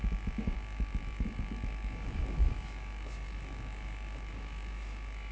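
Soft, irregular taps and knocks of a marker writing on a whiteboard, stopping about two and a half seconds in. Under them a steady electrical hum with a faint high whine.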